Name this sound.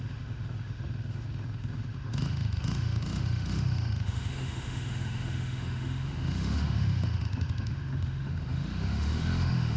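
dirt bike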